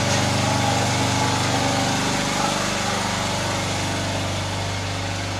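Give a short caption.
A small engine running steadily.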